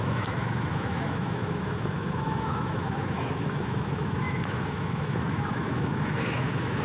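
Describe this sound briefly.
Steady high-pitched insect drone from the forest canopy.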